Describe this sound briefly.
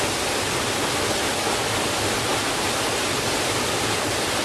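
Waterfall pouring down a rock gorge into a plunge pool.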